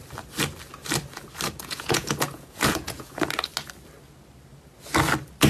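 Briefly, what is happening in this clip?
Thick pale-blue slime being squeezed and kneaded by hand in a glass bowl, giving a dense run of rapid sticky clicks and pops.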